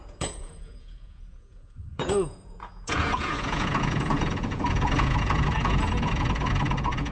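Kobelco SK200 excavator's diesel engine, its rocker cover off, cranked over by the starter for about four and a half seconds, starting suddenly about two and a half seconds in and cutting off near the end.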